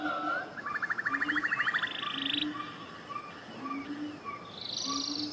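Tropical forest ambience: frogs calling, with short low croaks repeating about once a second and a fast pulsed trill about a second in, among birds whistling short notes that slide up and down.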